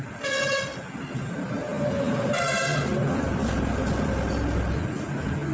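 A horn honks twice, two short steady toots about two seconds apart, the second a little longer and louder.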